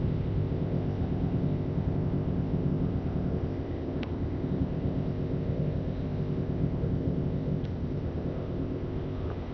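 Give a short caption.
Steady rush of passing road traffic and wind, heard from a moving bicycle's action camera on city streets.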